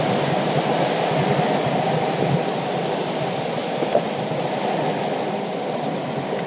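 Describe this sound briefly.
Steady wind rushing over the microphone, with tyre and road rumble, from a fast downhill ride at around 26 mph.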